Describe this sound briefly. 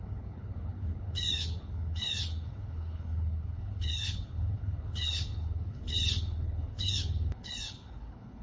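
Blue jay giving its harsh "jay" call over and over.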